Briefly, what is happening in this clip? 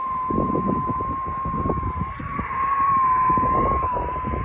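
A steady single whistle-like tone from a radio receiver, wavering slightly in pitch: the beat note of a carrier received on the 122 GHz amateur band. Gusty wind rumbles on the microphone underneath.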